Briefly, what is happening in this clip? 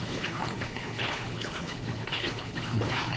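Close-up eating sounds: small wet clicks and smacks of chewing, over a low steady hum.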